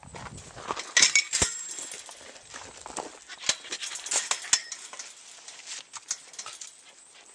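Footsteps crunching over gravel and rough ground, with several sharp clicks and knocks among them, loudest between about one and four and a half seconds in, then quieter near the end.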